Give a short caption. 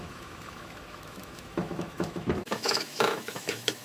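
Wooden chopsticks clicking and scraping against a nonstick wok as eggs are scrambled.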